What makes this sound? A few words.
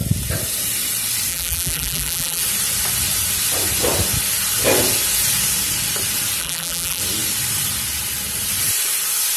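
frying food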